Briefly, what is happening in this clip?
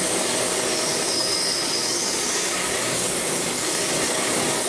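Homemade band saw running and cutting through a knife-handle block of ox horn and wood.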